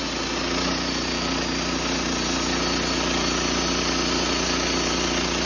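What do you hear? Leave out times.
Woodmizer LT15 band sawmill running steadily as its blade saws through an alder log.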